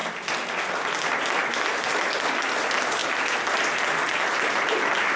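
Audience applauding, many people clapping steadily.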